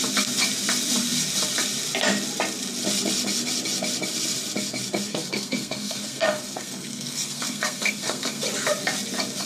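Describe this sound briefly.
Flat spatula stirring and tossing rice with fried sweet corn and capsicum in a hot kadai: a steady frying sizzle with many quick clicks and scrapes of the spatula against the pan, and a few sharper knocks.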